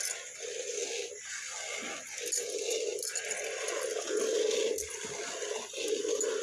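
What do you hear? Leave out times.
Cow being milked by hand with two hands: squirts of milk hitting a steel bowl in a steady run of short, repeating spurts.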